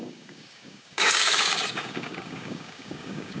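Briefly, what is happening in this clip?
Wind on the microphone.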